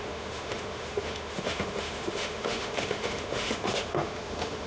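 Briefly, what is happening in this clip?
Metal wire whisk stirring a thin flour-and-water batter in a plastic mixing bowl, with scattered light taps and clicks.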